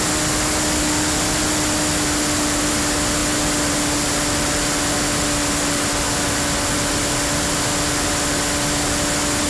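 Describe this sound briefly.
Electric motor and propeller of a Freewing P-51D RC model plane in flight, heard from an onboard camera: a steady whine over heavy wind rush.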